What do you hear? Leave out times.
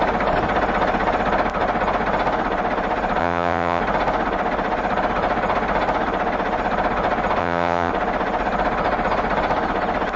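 Small electric motor of a homemade toy tractor running steadily: an even whirring hum with one held whine, unchanging throughout.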